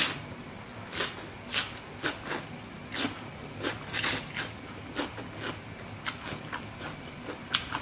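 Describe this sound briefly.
Close-up mouth sounds of a person eating green papaya salad with rice noodles by hand.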